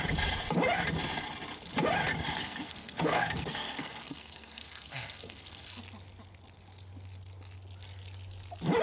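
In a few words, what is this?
outboard motor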